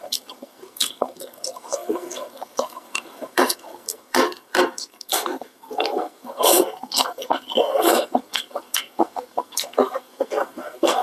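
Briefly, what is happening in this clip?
A person eating hot pot close to the microphone: wet chewing and mouth noises.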